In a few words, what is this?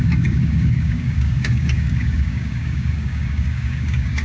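thunderstorm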